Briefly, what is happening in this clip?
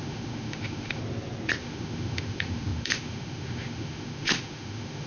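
Small ferro rod on a paracord survival bracelet struck with its metal scraper to make sparks.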